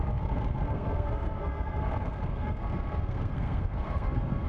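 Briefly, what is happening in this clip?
Steady wind rush on a handlebar-mounted action camera's microphone as a road bike rolls along asphalt, mixed with tyre noise and a few faint whining tones that drift slightly in pitch.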